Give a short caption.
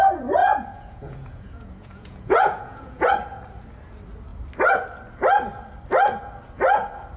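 Dog barking.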